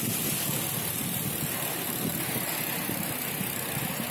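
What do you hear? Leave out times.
Road bicycles rolling across asphalt: a steady rush of tyre and wind noise.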